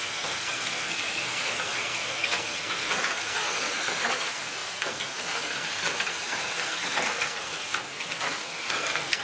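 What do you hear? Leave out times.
Automatic junction-box assembly machine running: vibratory bowl feeders rattling their loads of small metal parts, with a steady hiss and frequent light clicks from the pneumatic actuators.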